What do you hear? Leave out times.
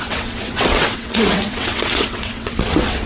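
Kipling nylon backpack being handled: fabric rustling, with zip sounds and scattered small clicks of its hardware and tags.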